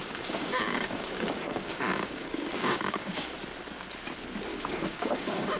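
Tall dry grass rustling and swishing against a riding elephant and its riders as it pushes through, in irregular brushes with stronger swishes about a half and one and a half seconds in.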